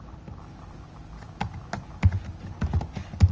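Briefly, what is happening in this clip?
Computer keyboard being typed on: irregular runs of soft keystrokes with short pauses between them.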